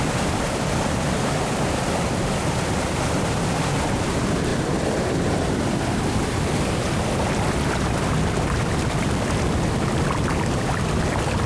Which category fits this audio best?
Soundscapes > Nature